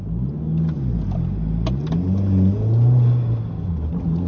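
Turbocharged Audi TT engine heard from inside the cabin, pulling away, its pitch rising and dropping a few times and then holding steadier.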